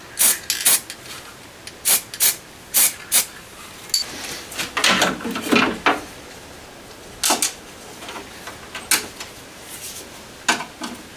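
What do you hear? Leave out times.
Irregular clicks, taps and scrapes of plastic and metal parts being handled and fitted around a car headlight.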